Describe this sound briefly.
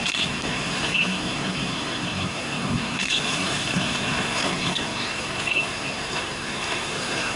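Scattered short bird calls in a marsh: a few sharp high notes and, now and then, a soft tiny double peep, over a steady faint hiss.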